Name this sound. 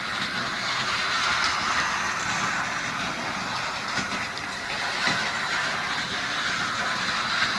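model train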